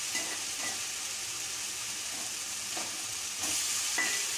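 Boiled yam and potato cubes sizzling as they go into hot mustard oil and fried spice paste in a kadai. The steady sizzle gets louder about three and a half seconds in, as more cubes are added.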